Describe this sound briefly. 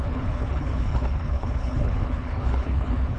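Steady wind rumble on the microphone of a camera riding on a moving bicycle.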